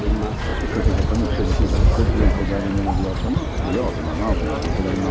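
Indistinct voices of people talking, with the dull hoofbeats of a horse trotting on a sand arena underneath.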